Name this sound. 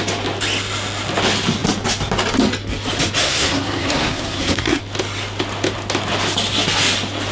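packaging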